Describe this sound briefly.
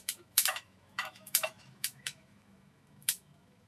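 Melon seeds popping and crackling as they dry-roast in a hot frying pan.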